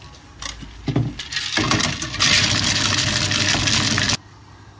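A thump about a second in, then a machine runs loudly for about two and a half seconds and cuts off suddenly.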